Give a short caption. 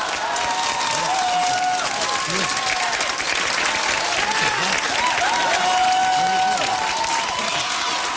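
Studio audience applauding and cheering, with shouts and whoops rising and falling over the steady clapping.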